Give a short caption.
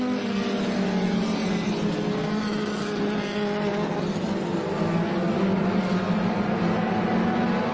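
A pack of Super 4 four-cylinder dirt-track race cars running around the oval together. Many engine notes overlap, rising and falling in pitch as the cars go by.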